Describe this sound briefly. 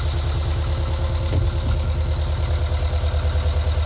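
Inboard marine diesel engine running at idle, a steady low chugging made of rapid even firing pulses.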